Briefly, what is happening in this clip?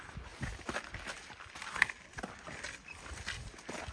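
Footsteps crunching on gravel and granite rock as people walk along a rocky trail, a steady run of short scuffs.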